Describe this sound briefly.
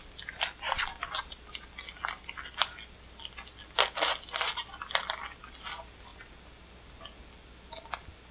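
Plastic wrapping and packing tape on a package end crinkling and crackling as it is handled and picked at by hand.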